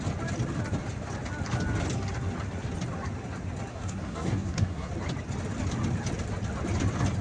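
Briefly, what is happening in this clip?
Steady low rumble of engine and road noise heard from inside a moving vehicle's cab.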